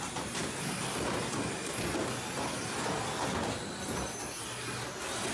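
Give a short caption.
Radio-controlled cars driving and ramming each other on a plywood floor: a continuous rumble of small wheels on the boards, thin motor whines rising and falling, and frequent clattering knocks of plastic bodies hitting each other and the arena walls.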